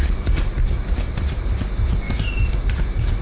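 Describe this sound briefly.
A deck of tarot cards being shuffled by hand: a quick, uneven run of card flicks and taps.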